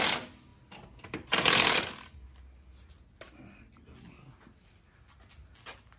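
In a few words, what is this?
impact wrench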